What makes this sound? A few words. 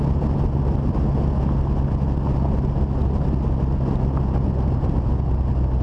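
car engine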